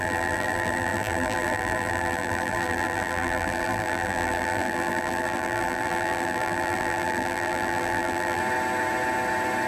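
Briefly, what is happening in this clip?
CNC turning lathe running through a finish cut on a metal workpiece: a steady whine of several tones over a low hum from the spindle and drives.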